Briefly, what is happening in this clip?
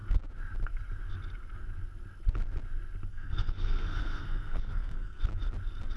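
YT Capra full-suspension mountain bike riding fast down a rough dirt and rocky trail, heard through a GoPro's microphone: wind buffeting the mic and tyres rolling over the ground, with scattered knocks and rattles from the bike.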